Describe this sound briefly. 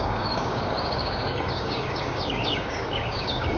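Outdoor countryside ambience: birds chirping and singing over a steady background rush.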